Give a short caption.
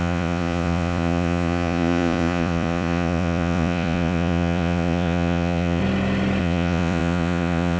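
A large boat forklift's engine running steadily.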